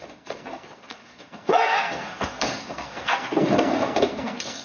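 Short, sharp shouts and grunts of effort from two men grappling in a jiu-jitsu bear-hug escape and takedown. They begin suddenly about two seconds in, with a second burst a little later.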